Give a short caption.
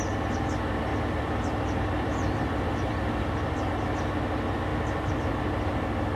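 Steady hum of a diesel railcar engine.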